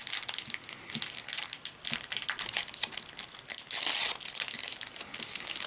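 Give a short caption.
Foil wrapper of a Yu-Gi-Oh booster pack crinkling in the hands.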